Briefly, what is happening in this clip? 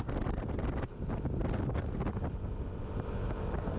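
Heavy wind buffeting on the microphone of a moving motorcycle, a constant rumble, with the bike's engine giving a faint steady hum underneath.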